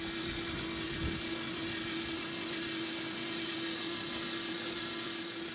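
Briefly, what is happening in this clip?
Electric motor of a battery-powered ride-on toy Mercedes-Benz car running with a steady whine, its plastic wheels rolling on concrete with a rushing noise.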